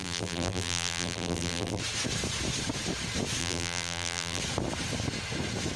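Railway carriage running at speed, heard at an open window: a steady low rumble with continuous irregular rattling from the wheels and carriage, and wind gusting on the microphone.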